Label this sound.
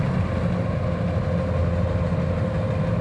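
combine harvester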